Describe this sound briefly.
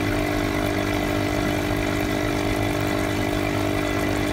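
Aquarium air pump humming steadily, with air bubbling through the water of a glass fish bowl.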